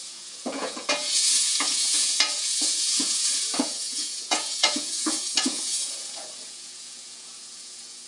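Ginger and other aromatics sautéing in hot oil in a stainless steel pot, sizzling, while a wooden spoon stirs and knocks against the pot. The sizzle is loudest with repeated knocks up to about five and a half seconds in, then settles to a softer steady hiss.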